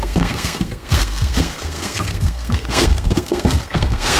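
Cardboard flaps scraping and a plastic bag crinkling as a wrapped item is pulled out of a small cardboard box, with scattered light knocks and taps.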